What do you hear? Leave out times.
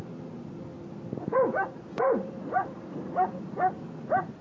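Small dog barking over and over in quick runs of short, high yaps, with brief pauses between runs.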